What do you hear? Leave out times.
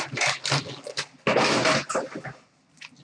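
Hockey card pack wrappers being torn open and crinkled by hand, in a series of short rustling, crackling bursts with brief pauses between them.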